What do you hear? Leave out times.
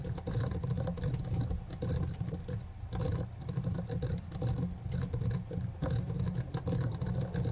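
Fast typing on a computer keyboard.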